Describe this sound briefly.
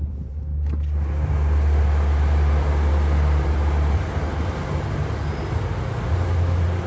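Car wash machinery running, heard from inside the car.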